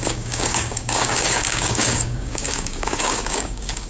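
Cloth rustling as hands fold and smooth a linen-cotton saree: irregular soft rustles with a few sharper ones, busiest in the middle.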